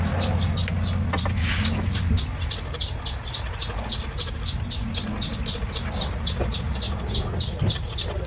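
Steady run of short, high chirps, about four a second, from a small animal, with a few light clicks and a low hum that fades out early on.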